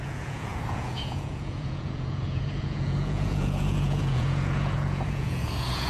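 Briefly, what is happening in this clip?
Motor vehicles moving through a parking lot.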